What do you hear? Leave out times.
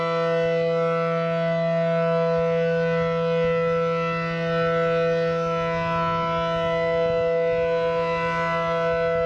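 ACA Allertor 125 outdoor warning siren, reverse-wired, sounding a steady Alert tone. Its two horns give a chord of steady pitches that swells and fades as the rotating head sweeps around.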